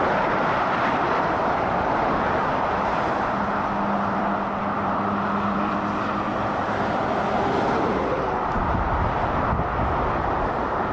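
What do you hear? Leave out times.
Road traffic on a dual carriageway: cars and lorries driving past, tyre and engine noise swelling and fading in waves as each vehicle approaches and goes by.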